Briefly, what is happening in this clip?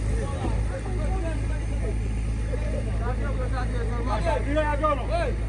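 Steady low drone of an engine-driven water pump running, with people's voices talking over it.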